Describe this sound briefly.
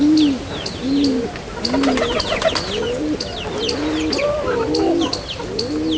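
Domestic pigeons cooing.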